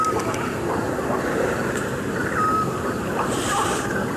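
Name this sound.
bird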